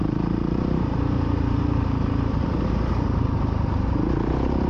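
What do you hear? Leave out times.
Enduro dirt bike engine heard from on the bike.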